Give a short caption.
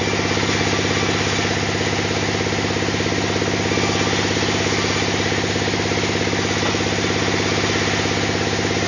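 Sawmill band saw running steadily with a low machine hum while sawing a log into beams.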